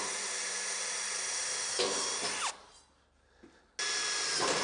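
DeWalt cordless drill pre-drilling holes through metal gable trim: it runs steadily with a high motor whine, stops a little past halfway, and starts again about a second later.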